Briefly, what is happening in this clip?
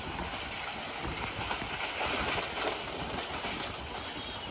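Passenger train running at speed, heard from inside the carriage: a steady rumble with wheels clattering over the rail joints.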